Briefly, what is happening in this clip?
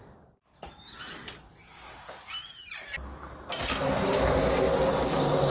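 Kitchen tap running into a stainless steel sink and a steel pot while leafy greens are rinsed under it by hand.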